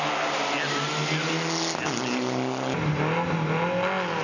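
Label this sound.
rally car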